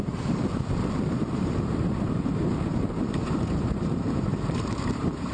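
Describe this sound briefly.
City street traffic heard from a bicycle, with wind rushing on the handlebar-mounted camera's microphone.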